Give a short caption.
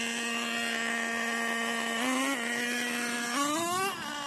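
Small two-stroke engine of a fuel-powered RC truck running at a high pitch, revving up and down again and again as it is driven.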